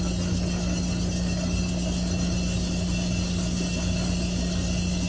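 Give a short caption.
Three-barrel coffee sample roaster running: its motor and turning drums make a steady mechanical drone with a constant low hum, while green coffee beans are poured into the drums.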